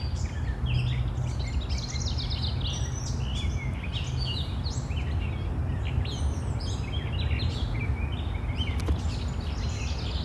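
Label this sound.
birds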